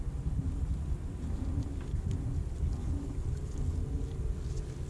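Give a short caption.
Wind buffeting the microphone: a loud low rumble that swells and eases unevenly, with a few faint clicks of small metal winch parts being handled.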